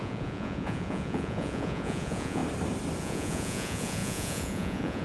Bahnhofspl., Hameln, Germany FREIGHT TRAIN, Train Station, HAMELN - FREIGHT TRAIN, Train Station, Hameln, Germany
Passenger Train sound recorded on the train station in Hameln.
TASCAM DR100-MK3
LOM MikroUSI Microphones
Landkreis Hameln-Pyrmont, Niedersachsen, Deutschland, 24 April 2021